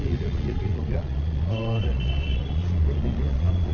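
Steady low background rumble with faint voices of people talking in the background.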